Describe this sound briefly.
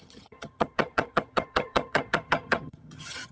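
Cleaver chopping garlic on a wooden board.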